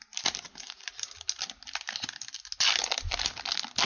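Hockey card pack's wrapper being torn open by hand: a run of crinkling and crackling, with two louder tearing bursts, about three seconds in and near the end.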